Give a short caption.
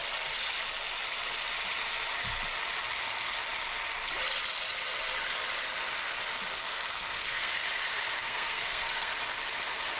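Batter-coated potatoes deep-frying in hot cooking oil.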